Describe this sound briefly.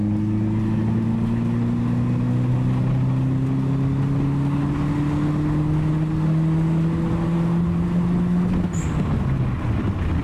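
Toyota Glanza's turbocharged 4E-FTE four-cylinder engine pulling under acceleration, heard from inside the cabin. The engine note rises steadily through one long pull.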